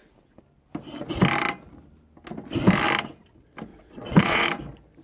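Dnepr MT flat-twin engine cranked three times in short bursts about a second and a half apart without catching, started cold without the choke.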